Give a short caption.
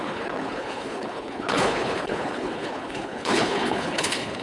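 Marching soldiers' boots stamping on a stone floor in slow goose step.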